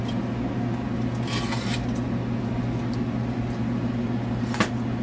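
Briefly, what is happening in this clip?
Steady low machine hum.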